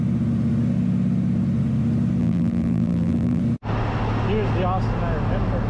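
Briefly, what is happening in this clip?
A loud, steady low hum with several even tones runs for the first part.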